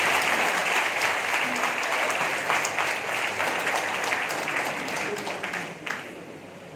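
Audience applauding, starting suddenly and thinning out and fading over about seven seconds.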